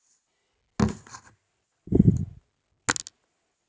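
Handling noise from the tablet recording: a sharp knock about a second in, a low rubbing thump around two seconds, and a short click near the end as the device is moved and gripped.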